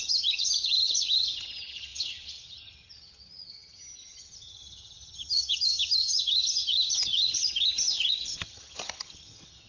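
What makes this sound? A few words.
songbird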